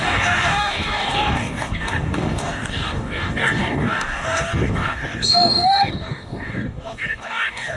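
Voices shouting across a lacrosse field, with one short, shrill referee's whistle blast about five and a half seconds in.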